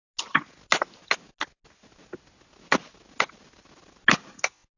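About ten faint, light clicks at an irregular pace, spread over several seconds.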